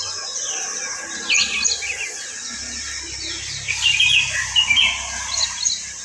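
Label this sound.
bird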